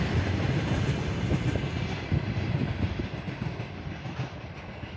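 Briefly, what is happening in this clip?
Freight train of railway tank cars rolling past, wheels clattering over the rail joints in a dense clickety-clack over a steady rumble.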